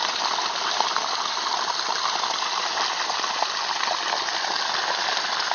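Water gushing steadily from a dam's 100 mm overflow pipe running full and pouring onto the ground below; the pipe is too small to carry all the water.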